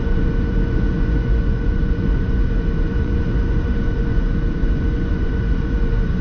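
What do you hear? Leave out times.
Boeing 737-700's CFM56-7B jet engines running steadily, heard as a loud low rumble inside the cabin with a steady high whine.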